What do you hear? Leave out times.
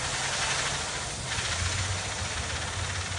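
Aerosol spray can jetting gas onto a hand-held fidget spinner.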